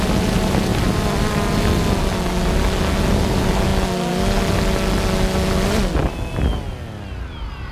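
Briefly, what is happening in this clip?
Quadcopter motors and propellers buzzing steadily in flight, the pitch wavering as the throttle changes.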